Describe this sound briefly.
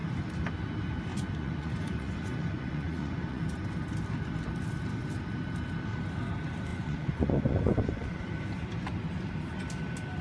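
Steady drone of a Boeing 737's cabin air system in the passenger cabin, with a faint steady whine and scattered light clicks.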